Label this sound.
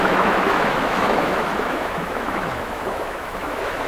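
ocean waves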